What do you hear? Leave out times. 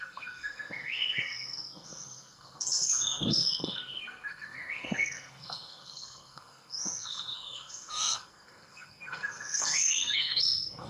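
Birds singing.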